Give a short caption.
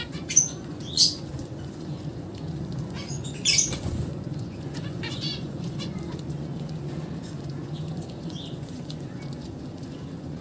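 A flock of zebra finches feeding close together, giving short high calls scattered all through, with wing flutters as they jostle.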